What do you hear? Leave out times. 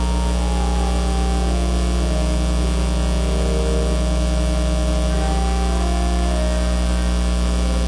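Steady electrical mains hum.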